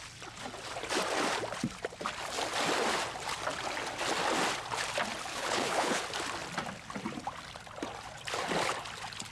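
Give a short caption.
Muddy water splashing and sloshing as a plastic bucket scoops it up and tips it out, bailing a shallow ditch in repeated, irregular strokes.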